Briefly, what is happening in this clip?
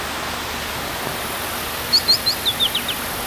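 Small songbird chirping.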